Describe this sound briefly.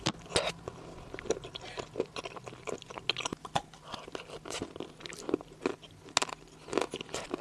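Biting and chewing of dry edible clay chunks coated in wet clay paste: a run of sharp, irregular crunches with chewing between them.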